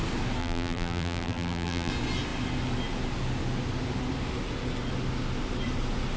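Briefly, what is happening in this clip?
Steady low hum and rumble of a crowded LRT-1 light-rail car standing at a station, its onboard equipment running.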